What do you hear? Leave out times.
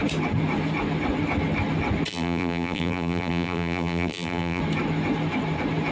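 A person eating by hand.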